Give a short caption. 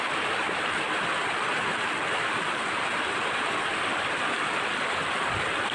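River water flowing over rocks: a steady, even rushing, with a few faint clicks.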